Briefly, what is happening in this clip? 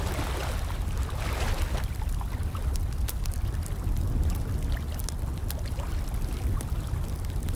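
Running, trickling water mixed with a fire crackling, with frequent sharp pops over a steady low rumble.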